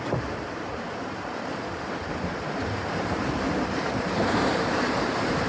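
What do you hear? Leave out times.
Small ocean waves washing in against a rocky shoreline.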